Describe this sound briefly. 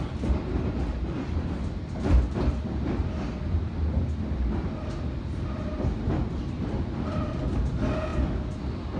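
London Underground train running between stations, heard from inside the carriage: a steady low rumble with scattered clicks and knocks from the wheels over the rails.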